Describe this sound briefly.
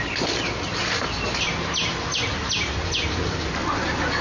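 A bird calling.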